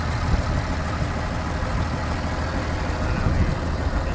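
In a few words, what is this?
truck engine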